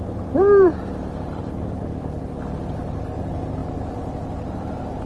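An engine hums steadily and evenly. About half a second in there is one short hooting call whose pitch rises and then falls.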